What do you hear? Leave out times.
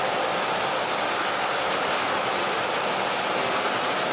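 Steady rushing noise on an underground station platform as a Kintetsu 80000 series Hinotori limited express rolls slowly in to stop.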